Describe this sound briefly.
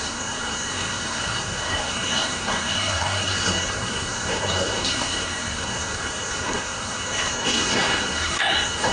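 Dishes being washed by hand in a kitchen sink.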